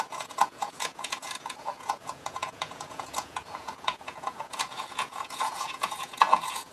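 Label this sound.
soldering iron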